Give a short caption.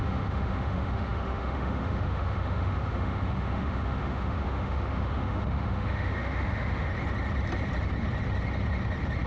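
Scania truck running steadily while its folding loading ramps are lowered.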